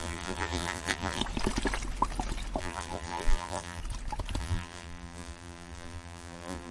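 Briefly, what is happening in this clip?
Water being poured into a hiking pack's water reservoir to fill it all the way up, with small clicks and knocks throughout.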